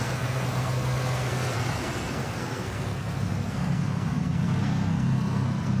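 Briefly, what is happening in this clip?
Ford Super Duty truck engine idling with the hood open, a steady low hum under a rushing hiss.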